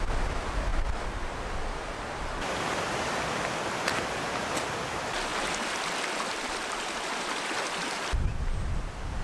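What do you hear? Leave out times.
Rushing mountain river: a steady rush of water whose level and tone jump abruptly a few times.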